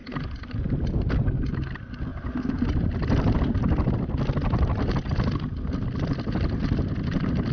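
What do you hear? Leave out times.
Handlebar-level rumble and rattle of an electric mountain bike rolling over a rocky trail, thick with knocks from stones and the bars.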